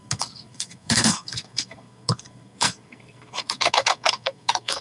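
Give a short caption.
Typing on a computer keyboard in quick runs of keystrokes.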